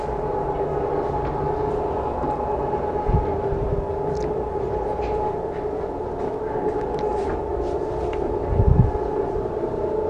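Motorised projection screen rolling up, its motor running with a steady hum. There are a couple of low thumps, one about three seconds in and a louder one near the end.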